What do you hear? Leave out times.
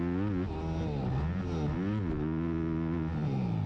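Thumpstar 190 pit bike's single-cylinder four-stroke engine ridden hard on a dirt track, its pitch rising and falling over and over as the throttle is opened and closed through the corners and jumps.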